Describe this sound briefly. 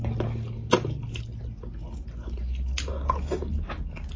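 Close-up wet chewing and lip-smacking of people eating rice and chicken curry by hand, with many short, sharp clicks scattered irregularly.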